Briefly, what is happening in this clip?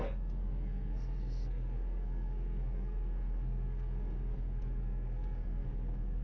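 Inside the cab, a 4BT Cummins four-cylinder turbo diesel in a 1982 Ford F-150 runs with a steady low drone while the truck is under way.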